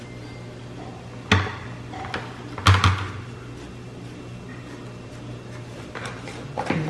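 Two sharp knocks about a second and a half apart, with a brief clatter near the end, over a steady low hum.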